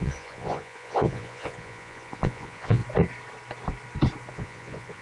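Irregular knocks and thuds, about a dozen short hits at uneven intervals, over a faint steady hum.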